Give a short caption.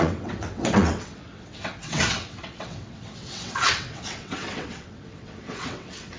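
A young child cutting paper with scissors at a plastic play desk: irregular snips, paper rustling and light knocks.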